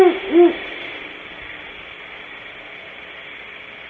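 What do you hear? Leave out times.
Great horned owls hooting.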